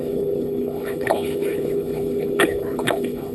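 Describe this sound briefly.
Water knocking and slapping against the hull of a racing kayak under way.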